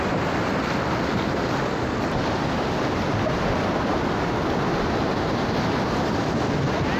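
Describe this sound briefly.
Whitewater rapids rushing steadily around a solo canoe's bow, with wind buffeting the microphone.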